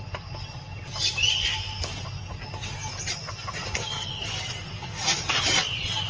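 A few short, harsh animal calls, each with a brief squawk, about every two seconds from a second in.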